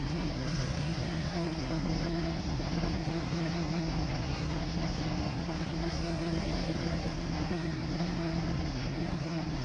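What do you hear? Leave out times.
Scania L94UB single-deck bus heard from inside the passenger saloon while cruising at a steady speed: a steady diesel engine drone, with one unchanging pitch, over road and tyre noise.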